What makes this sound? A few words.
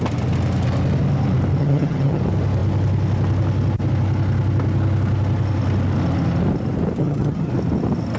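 diesel locomotive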